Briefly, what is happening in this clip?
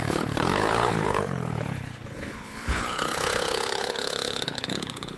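Several 85cc two-stroke dirt bikes (Yamaha YZ85 and Kawasaki KX85) revving hard, their pitch climbing and dropping again and again as they accelerate and change gear.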